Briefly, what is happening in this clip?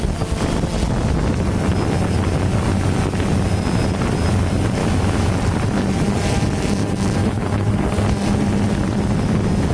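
Quadcopter drone's electric motors and propellers whirring steadily in flight, heard from the camera on the drone itself, with wind buffeting the microphone. The hum shifts a little in pitch now and then as the drone manoeuvres.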